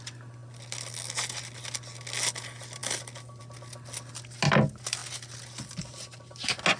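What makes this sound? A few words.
foil sheet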